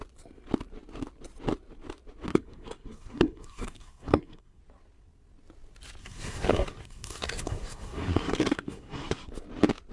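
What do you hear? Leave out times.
Close-miked chewing of shaved ice.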